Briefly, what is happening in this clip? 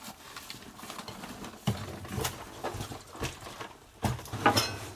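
Camping gear being unpacked and handled in a small stone hut: irregular rustling, knocks and light metal clinks.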